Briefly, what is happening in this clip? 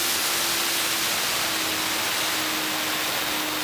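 RC model airplane's motor and propeller humming at a steady pitch that wavers a little, heard from the onboard camera under a constant rush of wind over the microphone.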